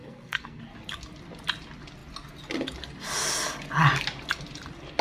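Close-up chewing and biting of sauce-coated, wonton-skin-wrapped sausage, with scattered short mouth clicks. About three seconds in there is a breathy exhale, then a brief hum.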